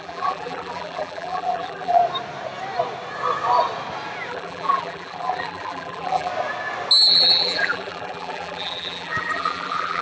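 Many overlapping voices of coaches and spectators calling out in an arena, with one short, shrill referee's whistle about seven seconds in that stops the wrestling.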